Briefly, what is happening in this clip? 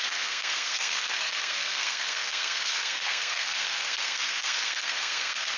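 Steady rain falling: a continuous even hiss with scattered sharp drop taps throughout.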